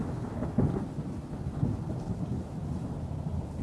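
A low rumbling noise that slowly fades, with two soft low thumps about one and two seconds in.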